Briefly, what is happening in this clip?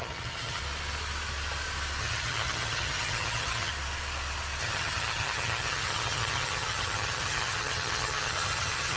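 Ford F-350 Super Duty's 7.3-litre gas V8 idling steadily, heard from underneath the truck close to the engine.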